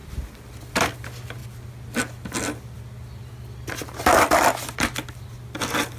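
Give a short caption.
Scattered knocks and clatter of a skateboard being handled and turned over, its trucks and wheels knocking.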